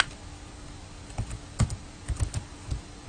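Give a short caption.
Computer keyboard typing: scattered, irregular keystrokes as numbers are entered, over a faint steady hum.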